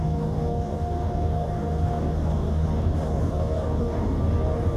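Komatsu PC120 excavator's diesel engine running steadily, with a higher whine that fades out about halfway through, as the machine is used to lift a hydraulic pump.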